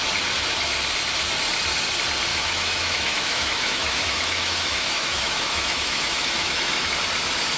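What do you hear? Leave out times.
Band sawmill running steadily, its blade sawing lengthwise through a large hardwood log on the carriage: an even, unbroken machine noise with a high saw hiss.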